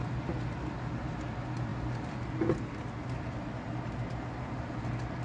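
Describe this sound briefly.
Steady low mechanical hum of a kitchen appliance, with a few single clinks of a utensil against a steel pan.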